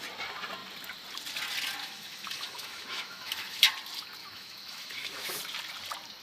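Water poured from a metal pot over a dead chicken in a large aluminium basin, splashing and trickling into the water in the basin. A sharp knock a little past three and a half seconds in is the loudest moment.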